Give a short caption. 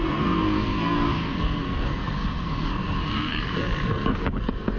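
Dirt bike engine ridden hard in a race, revving up and down over and over with the throttle and gear changes, with other dirt bikes running close by.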